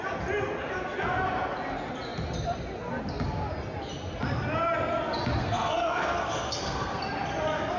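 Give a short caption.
A basketball dribbled on a hardwood gym floor, bouncing in short repeated thuds, over the voices and shouts of spectators in the gym.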